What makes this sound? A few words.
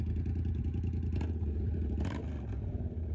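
motorcycle engine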